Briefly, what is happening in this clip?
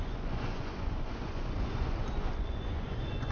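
Riding a Royal Enfield Classic 350 at road speed: wind buffeting the rider's camera microphone over the steady run of the bike's single-cylinder engine.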